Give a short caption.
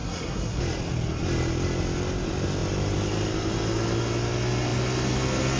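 Onboard sound of a small racing engine running hard through a lap of a dirt track, its pitch rising and falling again and again as the throttle opens on the straights and eases for the turns, with wind rushing over the microphone.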